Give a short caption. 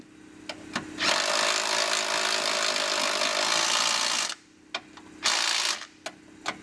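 Cordless impact wrench hammering in runs while tightening the strut top-mount nuts.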